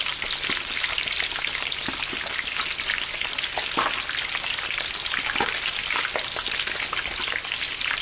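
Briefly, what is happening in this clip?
Food frying in hot oil: a steady sizzle full of sharp crackles and pops.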